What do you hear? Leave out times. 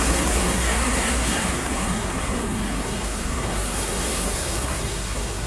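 Road traffic heard from a moving vehicle: a steady engine drone with road and wind noise, and vehicles passing by a few times.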